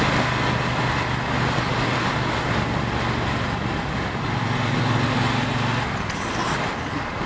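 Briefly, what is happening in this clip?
Motorcycle engine running steadily at highway speed, about 60 mph, with wind rushing over a helmet-mounted microphone.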